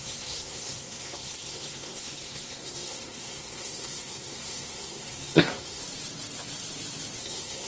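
Chicken leg quarters sizzling in oil in a nonstick frying pan, a steady hiss as they sear and are moved about with a spatula. A single brief sharp sound about five and a half seconds in.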